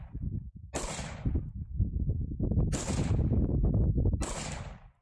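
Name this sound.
rifle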